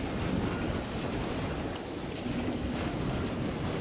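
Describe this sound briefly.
A five-story reinforced-concrete building shaken on a shake table through a motion stronger than a maximum credible earthquake: loud, continuous rumbling with dense clattering and knocking from the frame, cladding, hanging equipment and loose furnishings.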